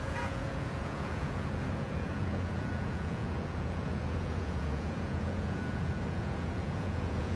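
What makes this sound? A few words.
city noise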